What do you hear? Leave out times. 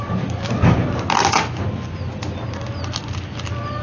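Light knocks, taps and clicks of workshop parts being handled on a plywood bench, a sanding backing pad picked up, turned over and set down, over a steady low hum.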